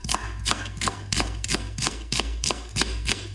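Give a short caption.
Kitchen knife slicing shallots on a plastic cutting board.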